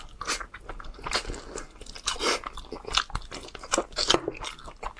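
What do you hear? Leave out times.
A man chewing and biting meat off a stewed lamb leg bone, close to the microphone: rapid, irregular mouth clicks and crunching bites, with several longer, louder noisy stretches.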